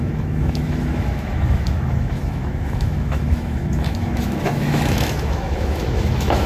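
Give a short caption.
Footsteps of a person walking across asphalt, faint regular steps over a steady low rumble.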